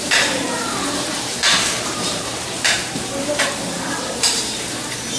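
Chayote and onion sizzling in an aluminium wok as a spatula stirs them. The spatula knocks and scrapes against the pan five times, about a second apart, over a steady frying hiss.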